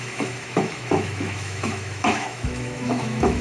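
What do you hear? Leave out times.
Diced chicken breast sizzling in a nonstick frying pan as it is stirred with a wooden spatula, with tomato sauce just added.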